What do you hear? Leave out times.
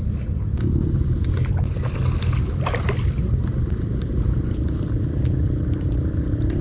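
Steady, high-pitched drone of an insect chorus over a low background rumble.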